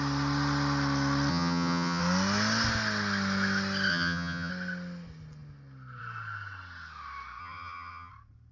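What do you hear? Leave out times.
Turbocharged X20XEV 2.0 16-valve four-cylinder of a rear-wheel-drive Opel Vectra B held at high revs while the rear tyres spin and squeal in a burnout, wearing the tyres down.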